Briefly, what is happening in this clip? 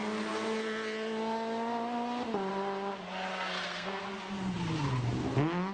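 Škoda Fabia R2 rally car's engine at full throttle on a tarmac stage, rising in pitch through each gear and dropping sharply at every upshift, over several passes.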